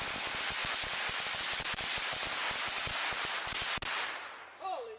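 A 1000-count string of firecrackers going off in a rapid, dense crackle of bangs that stops abruptly about four seconds in.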